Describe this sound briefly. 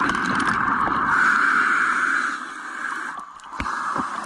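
Scuba diver's regulator underwater: gurgling bubbles of exhaled breath.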